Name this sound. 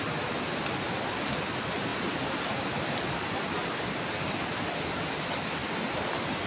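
noise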